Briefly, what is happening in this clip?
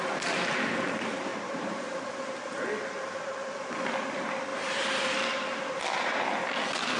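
Ice hockey practice on a rink: skate blades scraping and hissing on the ice in turns and stops, with sharp knocks of pucks and sticks against the goalie's pads and the ice, over a steady hum.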